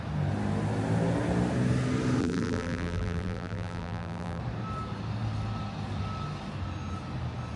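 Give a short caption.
Street traffic.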